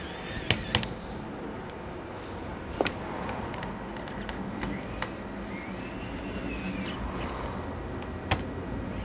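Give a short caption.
Sharp clicks and taps of an electric precision screwdriver and small screws against a laptop's metal chassis, about five in all, with a faint whir in between that rises and falls in pitch.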